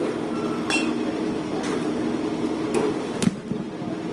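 Batting-cage impacts: a bat striking pitched balls with sharp cracks. The hit about a second in rings briefly with a ping, and further knocks come near two and three seconds, the last one loudest, over a steady low hum.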